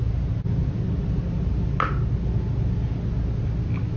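Low steady room hum with a single short, sharp click about two seconds in.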